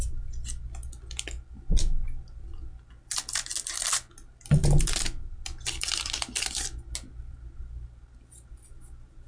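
Trading cards being handled on a table in a booster-pack opening: a few soft thumps and clicks as cards are slid and set down, and two short stretches of papery rustling, about three and six seconds in.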